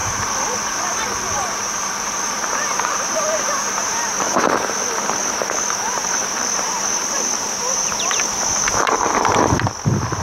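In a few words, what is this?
insects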